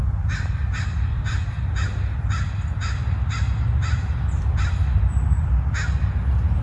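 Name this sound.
bird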